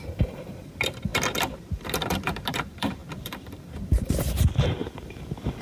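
Irregular small plastic clicks and taps of LEGO pieces being handled on the model, with a couple of duller knocks about four seconds in.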